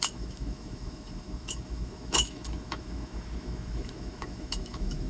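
Scattered light clicks and scrapes, about half a dozen, from a razor knife working at the plastic flex tube of a fuel pump module; the loudest click comes about two and a half seconds in.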